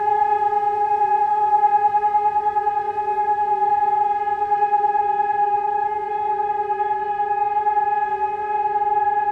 communication space skolska 28, air raid
air raid sounds every first wednesday in a month